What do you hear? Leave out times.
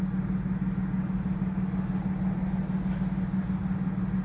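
A steady low hum of room or equipment noise.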